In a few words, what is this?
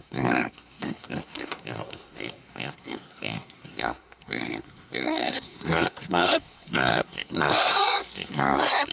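pig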